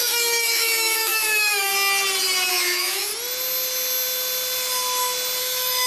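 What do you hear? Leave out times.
A handheld high-speed rotary tool with a small cutting wheel whines as it cuts into the rusted sheet steel of the door's hinge mount.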